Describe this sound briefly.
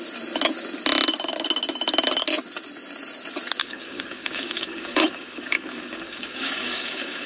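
Metal spoon clinking and scraping against a glass mixing bowl as chopped onion salad is spooned out into a ceramic dish.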